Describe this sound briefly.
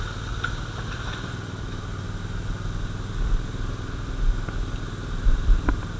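Engine of a small tracked Kapsen 18 RC remote-controlled forest skidder running steadily as it drags a bundle of beech logs through undergrowth, with scattered knocks and crackles from the logs and brush.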